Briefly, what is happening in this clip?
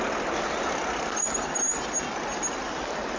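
Fireworks bursting overhead.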